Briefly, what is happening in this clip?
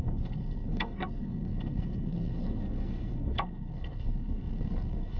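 Outboard motor running steadily at trolling speed: a low rumble mixed with wind on the microphone.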